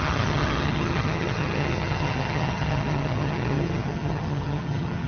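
School bus driving past close by, its engine and tyres on the road, blending into steady traffic noise with a low engine hum in the second half.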